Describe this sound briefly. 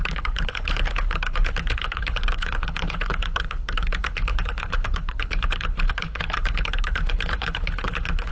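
Continuous fast typing on an Archon AK87 mechanical keyboard fitted with unlubricated Everglide Red 67g linear switches with switch films and white PBT keycaps: a dense, even stream of key clacks.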